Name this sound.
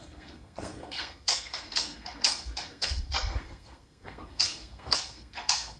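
dog claws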